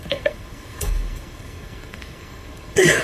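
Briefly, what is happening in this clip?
A woman's quiet pause: a few small clicks and a short murmured vocal sound.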